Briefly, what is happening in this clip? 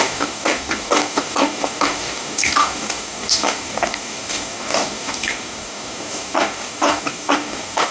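Close-miked chewing of sea grapes in a creamy sauce.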